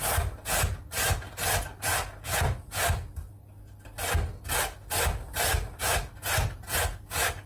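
Peeled carrot grated on a metal box grater resting on a wooden chopping board: regular rasping strokes, about two and a half a second, each with a dull thud. The strokes pause briefly about three and a half seconds in, then carry on.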